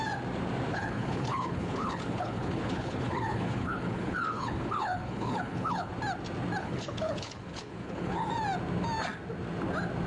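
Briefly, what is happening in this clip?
A litter of 4½-week-old German Shorthaired Pointer puppies whimpering and yipping: many short, high calls that bend up and down in quick succession, over a steady low hum.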